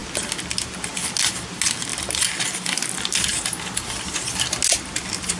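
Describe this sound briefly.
Plastic clicks, ticks and snaps of a Transformers Bumblebee action figure's ratchet joints and panels being worked by hand, irregular with short gaps.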